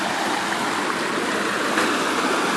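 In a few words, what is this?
creek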